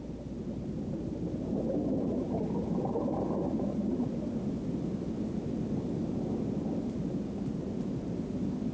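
A low, dull rumble with no clear tone, swelling between about two and four seconds in and then holding steady.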